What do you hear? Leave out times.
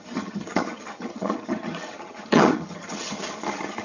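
Cardboard box being worked open with a pen: scattered scratching, scraping and crinkling of cardboard and tape.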